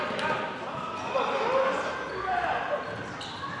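A basketball bouncing on a hardwood gym floor a few times, with voices in the background, all echoing in a large gymnasium.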